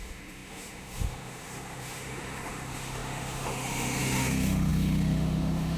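A motor vehicle's engine approaching and passing close by, growing louder to a peak about four and a half seconds in, then fading away.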